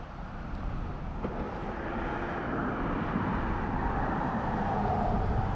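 Road traffic on the bridge: a passing vehicle's noise swells steadily over several seconds.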